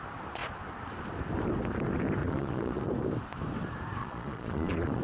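Wind buffeting the microphone in uneven gusts, strongest from about one and a half seconds in and again briefly near the end, with a few faint clicks.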